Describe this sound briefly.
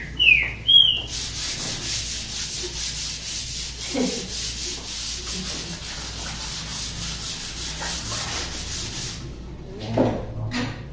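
Two people sanding walls by hand with sandpaper.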